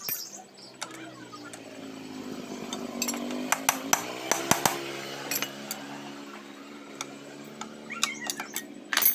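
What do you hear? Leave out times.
Metal hand tools clinking and tapping on a Yamaha Jupiter Z engine as its intake and covers are unbolted for teardown.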